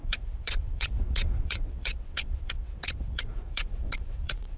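A fire steel striking the sharp edge of a flint pebble in a steady series of sharp clicks, about three a second, chipping off sparks onto char cloth.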